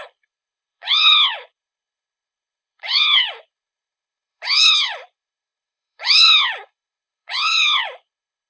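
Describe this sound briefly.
A kitten meowing over and over.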